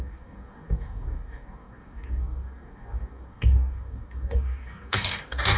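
Hands working at a fly-tying vise while a whip-finish tool ties off the thread: soft bumps and small clicks. Near the end come two sharper clicks as metal tools are handled on the table.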